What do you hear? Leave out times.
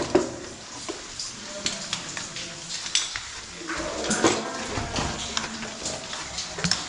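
Metal rappelling hardware clinking and rattling during a descent on rope: a run of sharp irregular clicks and clanks.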